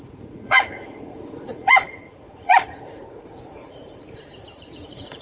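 A dog barking three times, short sharp barks about a second apart.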